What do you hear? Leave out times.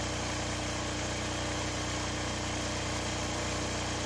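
Aurora AGI6500DE diesel generator running steadily at constant speed, its single-cylinder diesel engine warming up after a cold start while carrying a light load.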